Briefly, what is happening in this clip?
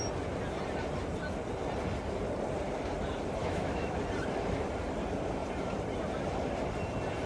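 Vintage BMT Standard subway car running at express speed through the tunnel: a loud, steady rumble of wheels on rail and the old car body.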